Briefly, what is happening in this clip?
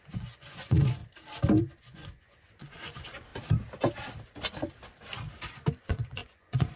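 Round wooden logs and poles knocking and thudding against each other and the log floor as they are handled and set in place.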